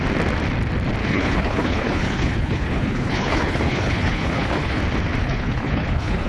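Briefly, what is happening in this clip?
Loud, steady rush of wind over the microphone of a camera riding on a Multiplex Easystar electric foam glider in flight, mixed with the noise of its electric motor and pusher propeller.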